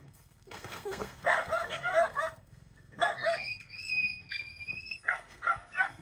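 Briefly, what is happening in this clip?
Dogs barking and yipping in runs of quick short barks.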